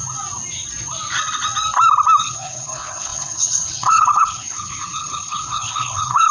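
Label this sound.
zebra dove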